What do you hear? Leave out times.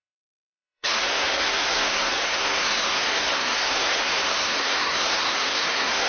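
Steady rushing hiss of a tall, narrow waterfall pouring down a rock face.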